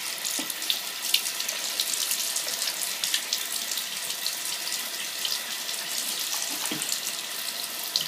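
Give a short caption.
Bathroom sink faucet running in a steady thin stream into a ceramic basin, with a child's hands in the water.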